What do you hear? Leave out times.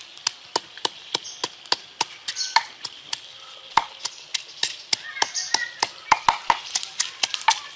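Wooden pestle pounding red chillies and garlic in a wooden mortar.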